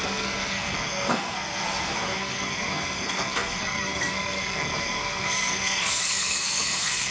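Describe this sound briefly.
Mitsui Seiki VT-3A CNC machining center's BT-40 spindle running steadily at high speed, up to 12,000 rpm, with a steady hum and whine.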